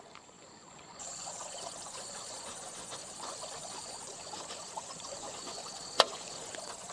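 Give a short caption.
Creek water trickling steadily, with a steady high-pitched tone above it and a few scattered sharp knocks.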